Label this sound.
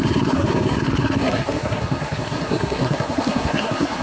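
motorcycle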